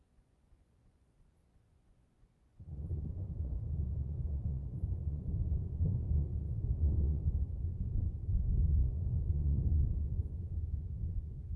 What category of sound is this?
Soundscapes > Nature